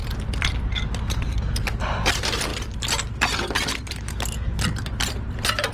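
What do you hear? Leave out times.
Icicles being snapped off the side of a semi-trailer by gloved hands: a rapid, irregular run of sharp cracks and clinks of breaking ice, over a low steady hum.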